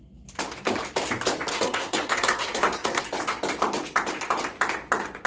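A small group of people applauding, many overlapping hand claps starting about half a second in.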